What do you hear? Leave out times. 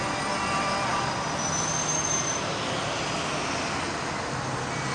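Steady outdoor background hum, like distant traffic.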